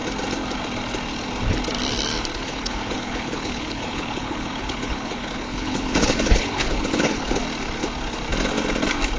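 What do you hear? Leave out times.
Dirt bike engine running at low, mostly steady revs, with a few brief knocks.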